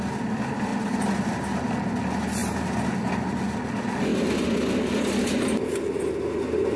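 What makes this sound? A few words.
concrete mixer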